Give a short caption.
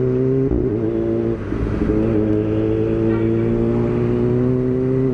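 Motorcycle engine running under way, a steady engine note that shifts in pitch a few times as the throttle changes.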